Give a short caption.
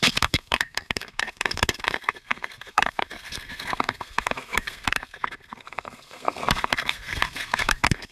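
Downhill mountain bike riding over a rough dirt and leaf-litter trail, heard through a rider-mounted action camera: a dense, irregular clatter of knocks and rattles from the bike and camera mount over bumps, with the tyres crackling over the ground. There are a couple of brief lulls.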